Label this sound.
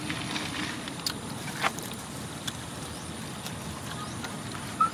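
ambience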